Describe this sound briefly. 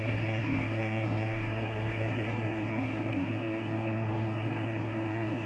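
Diesel engine of a single-drum road roller running as it drives.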